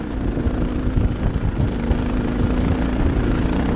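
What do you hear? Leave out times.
Dual-sport motorcycle engine pulling at low speed up a rocky trail, a steady rumble under load.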